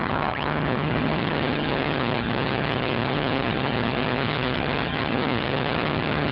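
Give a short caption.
Loud, steady rushing airflow on the microphone of a camera riding on a foam RC model plane in flight.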